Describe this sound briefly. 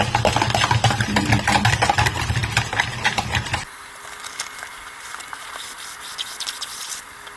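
Wire balloon whisk beating eggs and sour cream by hand in a plastic bowl.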